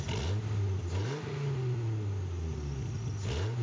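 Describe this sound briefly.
1993 Dodge Viper RT/10's 8.0-litre V10 idling and revved in a series of quick throttle blips, each falling back to idle.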